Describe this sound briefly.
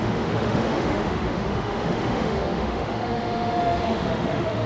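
R160B subway train pulling into the station. The rumble of its wheels on the rails grows loud as it comes in, with two sharp clacks on the way. A whine glides slowly down in pitch as the train slows alongside the platform.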